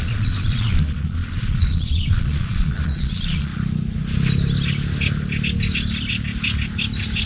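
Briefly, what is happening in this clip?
Small birds chirping, quick downward-sliding chirps repeated throughout, over a steady low rumble with a faint hum.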